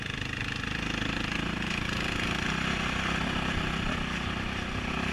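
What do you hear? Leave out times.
2008 Yamaha YZ450F's single-cylinder four-stroke engine running under way.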